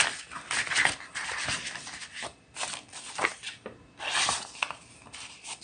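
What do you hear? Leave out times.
Clear plastic binder pouches crinkling and paper banknotes rustling as bills are slid into a pouch and the pouches are handled: a run of irregular crisp rustles.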